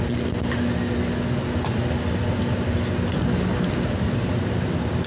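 A brief crackle from a stick-welding arc about half a second in, as a nut is welded onto a stainless steel tube. Then scattered light metallic clinks as a hammer taps the freshly welded tube.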